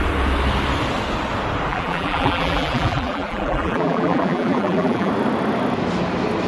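City street traffic noise: a passing vehicle swells about one and a half to two and a half seconds in over a steady wash of traffic, and the low rumble thins out about three and a half seconds in.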